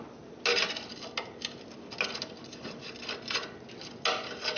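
A long-shafted screwdriver clinking and scraping against the metal of a small Briggs & Stratton engine as it is worked into the carburetor's mounting bolts. There are about half a dozen irregular sharp clinks and short scrapes.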